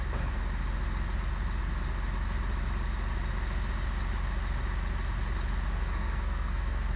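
Steady low rumble of outdoor background noise, deep in pitch and unchanging, with no single event standing out.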